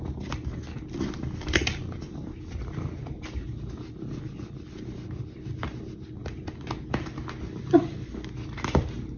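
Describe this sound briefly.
Domestic cat purring with a steady low rumble while a hand strokes it, over scattered soft rustles and crackles from the hand on its fur and the cat rubbing against a woven rug.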